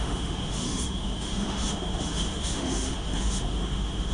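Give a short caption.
Marker pen writing on a whiteboard.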